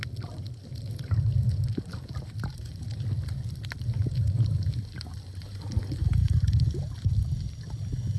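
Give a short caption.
Muffled underwater sound picked up by a submerged phone.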